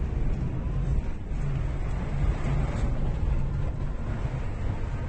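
Inside a bus in heavy rain: the diesel engine drones steadily low, with the even hiss of rain on the windows and roof.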